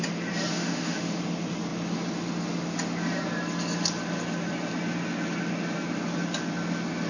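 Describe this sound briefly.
Automatic car wash machinery running: a steady motor hum under a wash of water spraying and running over the glass.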